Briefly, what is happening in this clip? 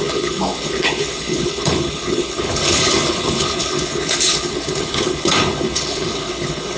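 Aluminium cookware clanking as food is tipped from one pan into a pot on a gas stove and stirred with a wooden spoon, over a low sizzle from the hot pot. Scattered knocks and scrapes.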